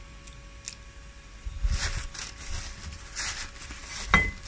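Crunchy chewing of unripe green mango, then a metal spoon clinks once against a ceramic bowl with a short ring, about four seconds in.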